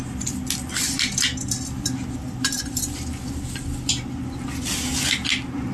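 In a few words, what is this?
parrot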